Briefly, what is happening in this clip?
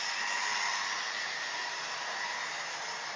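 Model railway trains running on the layout's track: a steady electric-motor whine with light wheel clatter and clicks over the rail joints.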